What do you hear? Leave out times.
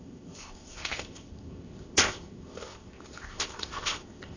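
A person eating an empanada: scattered short crunches and chewing sounds.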